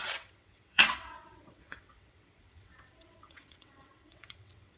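A utensil clatters twice against a metal wok, loud and sudden, about a second apart near the start, followed by faint wet ticks as saucy noodles are lifted out and drip.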